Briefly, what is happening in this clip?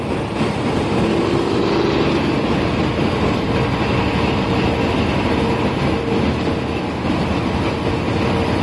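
Cab noise of a semi-truck driving at highway speed: a steady drone of the engine with tyre and road rumble.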